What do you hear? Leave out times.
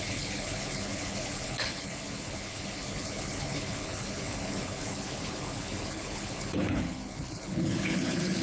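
Chopped tomatoes with garlic and bagoong sizzling and simmering in a nonstick pan, with the odd sharp knock of a silicone spatula against the pan.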